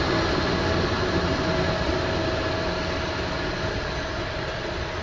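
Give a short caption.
SKPL class SN84 (ex-DB class 614) diesel multiple unit pulling away from the platform, its diesel engines running under load with a steady drone.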